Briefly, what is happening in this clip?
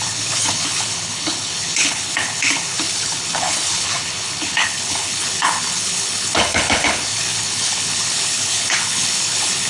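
Chopped onions sizzling in hot oil in a pan, with a steady hiss that rises as they go in. A plastic spoon stirs them, clicking and scraping against the pan.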